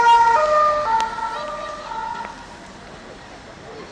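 Police car siren passing close by, switching from a rapid warble to a two-tone hi-lo pattern that alternates about twice a second, fading quickly as the car moves away.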